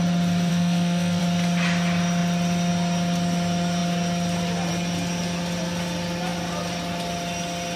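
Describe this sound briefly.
Hydraulic baling press running.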